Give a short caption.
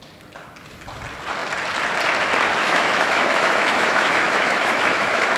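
Audience applause.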